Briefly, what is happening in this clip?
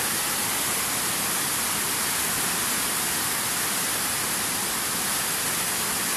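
Fast mountain river rushing through boulder-strewn rapids: a steady, unbroken hiss and rush of white water.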